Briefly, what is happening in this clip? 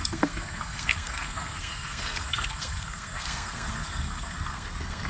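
Small river water trickling and flowing, with a few faint clicks.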